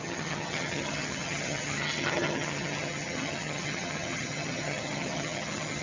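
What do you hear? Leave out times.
Steady hiss and hum of workshop machinery.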